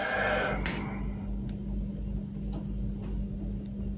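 A brief rustle of handling, then a few faint sharp ticks as a soldering iron tip works at a small part on a radio's circuit board, over a steady low hum.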